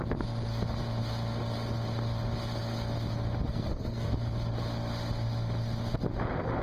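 Small open motorboat's engine running at a steady pitch while under way, with wind buffeting the microphone. About six seconds in, the engine's even note drops away and a rushing noise is left.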